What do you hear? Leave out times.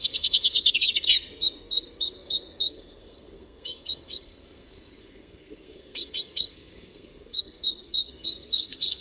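A songbird singing.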